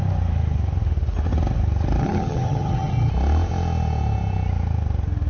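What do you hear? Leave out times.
Honda H'ness CB350's single-cylinder engine starting up and running on its newly fitted NGK iridium spark plug.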